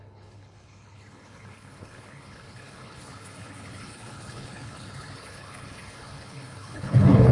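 Pioneer CS-88A speakers playing back a recording. A wash of sound swells slowly for about seven seconds, then the full instrumental intro comes in loudly and carries on.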